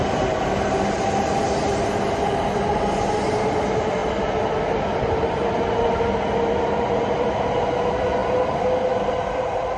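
W7 series shinkansen accelerating out of the station past the platform: a steady rush of the moving cars with an electric motor whine that climbs slowly in pitch as the train gathers speed.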